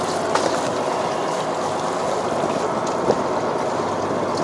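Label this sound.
boat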